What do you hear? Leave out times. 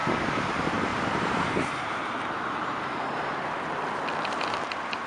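Steady noise of dense multi-lane highway traffic: tyre noise and engines of cars and tractor-trailers passing below, swelling and easing as vehicles go by.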